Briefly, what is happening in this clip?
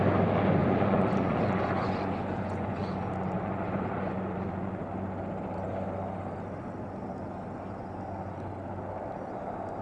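Military aircraft engine noise.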